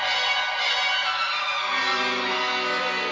Südviertel, Essen, Deutschland - essen, philharmonie, alfred krupp concert hall, orchestra rehearsal
Im Alfred Krupp Saal der Philharmonie Essen. Der Klang einer Probe des Sinfonieorchesters Teil 2.
Inside the Alfred Krupp concert hall. The sound of a rehearsal of the symphonic orchestra - part 2
Projekt - Stadtklang//: Hörorte - topographic field recordings and social ambiences
Essen, Germany, June 2014